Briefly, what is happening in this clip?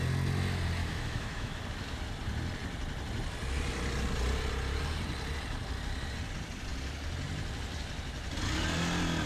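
Hero Xpulse 200 motorcycles running and revving, the engine note rising and falling again and again as the bikes are worked hard off-road.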